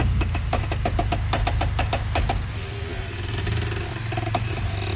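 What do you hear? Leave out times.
Chevy Blazer ZR2 creeping through a sharp, slow turn.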